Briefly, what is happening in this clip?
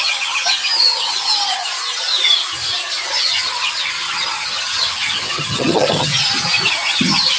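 Baby macaque crying in repeated short, high-pitched squeals, angry at being refused the breast by its mother.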